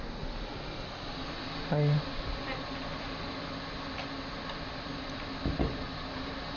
Mathematische Fachbibliothek @ TU Berlin - Enter Mathematische Fachbib